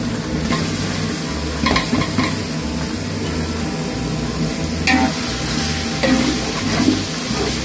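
Onion and ginger-garlic masala sizzling in hot oil in a large metal pot while a perforated steel ladle stirs and scrapes through it, with chopped tomatoes just added. A few sharper scrapes or knocks of the ladle against the pot stand out.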